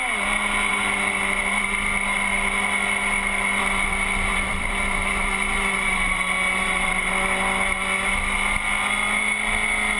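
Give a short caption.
Motorcycle engine running hard on a racetrack, heard from the bike's tail section over a steady rush of wind.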